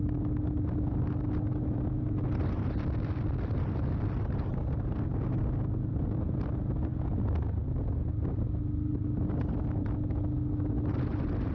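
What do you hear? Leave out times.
2008 Kawasaki Vulcan 900 Classic's V-twin engine running under way.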